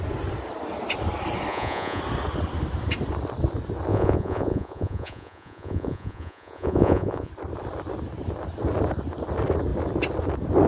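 Wind buffeting the phone's microphone in uneven gusts, a low rumble that drops away briefly about five and a half to six and a half seconds in.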